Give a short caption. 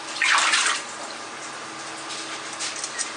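A knife scraping and slicing along a wet raw fish fillet on a plastic cutting board, in three short wet strokes.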